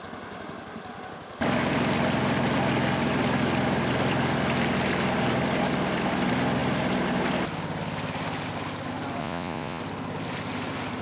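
Long-tail boat motor running steadily at speed, its propeller driving a wooden river boat. It gets much louder suddenly about one and a half seconds in and drops to a lower level about seven and a half seconds in.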